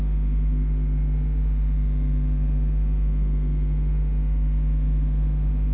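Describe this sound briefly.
Steady electrical mains hum: a deep drone with several higher steady tones over it, unchanging throughout, as picked up by a nest camera's audio feed.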